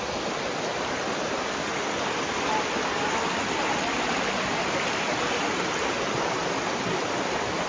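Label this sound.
stream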